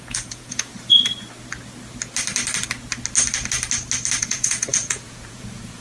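A small spoon clicking and scraping against a container of ground cinnamon. A few single clicks are followed by a quick run of light clicks lasting about three seconds.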